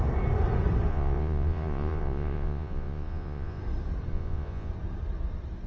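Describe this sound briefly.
Jet airliner engines rumbling low and steady, the noise fading gradually as the aircraft moves away on its takeoff.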